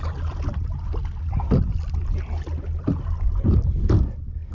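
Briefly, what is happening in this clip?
Steady low hum on board a small fishing boat, with a few sharp knocks scattered through it.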